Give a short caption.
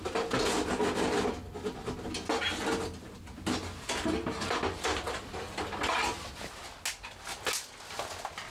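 Dry twigs and thin branches being snapped and handled, a dense run of sharp cracks and brushy rustling.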